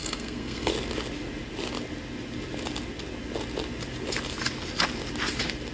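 A young child chewing crunchy food close to the microphone: irregular crunching bites and chews, a few every second.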